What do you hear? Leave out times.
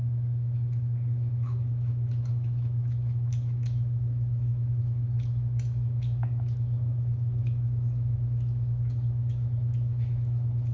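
Scattered small clicks and chewing sounds of someone eating cold fried chicken with chopsticks, over a steady low hum that is the loudest sound throughout.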